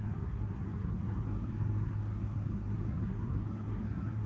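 1964 Morris Mini 850's four-cylinder engine and larger-bore exhaust running at a steady road speed, heard from inside the cabin, with a low, even drone and road noise.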